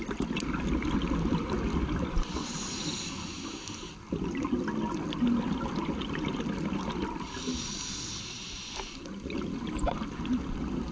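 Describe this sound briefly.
Scuba diver breathing through a regulator underwater.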